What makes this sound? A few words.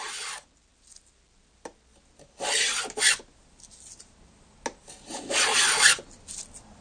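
hand tool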